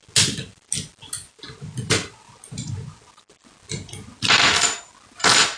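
K'nex plastic rods and connectors clicking and knocking as they are handled and fitted onto the model car's front axle: irregular clicks, with two louder clicks near the end.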